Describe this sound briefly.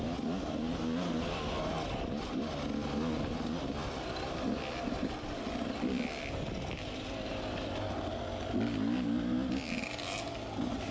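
Off-road dirt bike engine revving up and down over and over as it is ridden on a trail.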